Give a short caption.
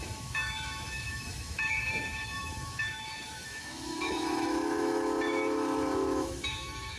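Valley Railroad steam locomotive No. 3025 departing.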